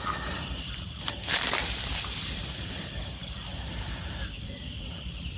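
Insects trilling steadily in one continuous high note, over a low background rumble. A short scuffing burst about one and a half seconds in is the loudest sound, with a few faint clicks.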